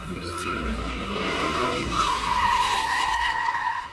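Tyres screeching in a skid: a loud, high screech that builds over the first two seconds, then holds and sinks slightly in pitch before cutting off suddenly at the end.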